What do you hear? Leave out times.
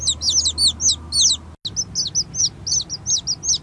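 Newly hatched chicks peeping without pause.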